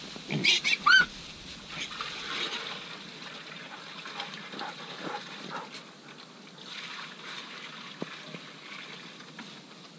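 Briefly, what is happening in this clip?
Pigs grunting and squealing around a bucket of water.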